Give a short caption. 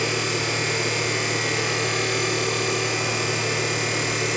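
A 24-volt, one-horsepower electric motor running steadily at about 2,280 rpm, braked by a wire rope dragging on its pulley in a Prony brake test. The sound is an even running noise with a few constant tones.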